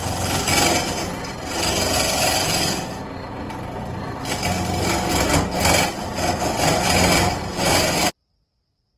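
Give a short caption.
Turning gouge hollowing a spinning blank of epoxy and cherry burl on a wood lathe: a loud, continuous scraping cut that swells and eases as the tool is worked.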